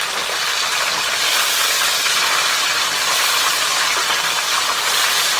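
Breaded whiting fish deep-frying in hot oil: a steady sizzle with a few small crackling pops.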